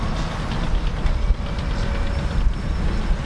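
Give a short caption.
Caterpillar D8K crawler dozers working: heavy diesel engines running hard and steady under load, with a dense clatter of tracks and steel over it.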